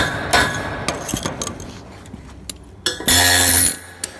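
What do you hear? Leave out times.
Hammer striking the welded steel T-joint.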